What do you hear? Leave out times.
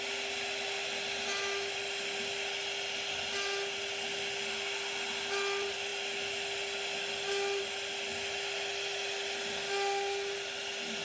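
CNC router spindle running at a steady high pitch as its bit cuts curving grooves into a wood panel.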